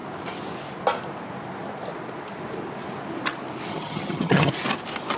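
Beehive parts being handled: a sharp knock about a second in, another past the middle, then a heavier thump and a run of small clattering knocks near the end as a hive board is lifted and set against the cinder blocks.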